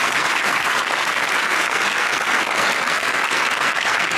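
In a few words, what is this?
crowd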